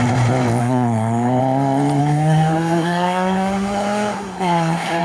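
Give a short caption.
Small rally cars, among them a Peugeot 106, driven hard past one after another, their engines revving up and dropping back over and over through gear changes and braking.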